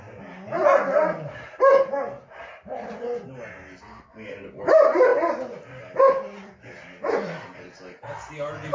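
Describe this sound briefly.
Dogs barking while playing.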